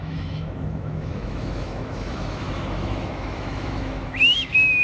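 A steady low drone of a distant engine swells and eases over a few seconds. Near the end come two loud, high whistled calls, the first rising and wavering, the second held at one pitch.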